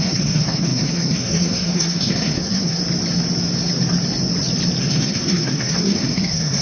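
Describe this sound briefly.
A steady, high-pitched chorus of insects in summer trees, with a low steady hum beneath and a few short, high chirps scattered through.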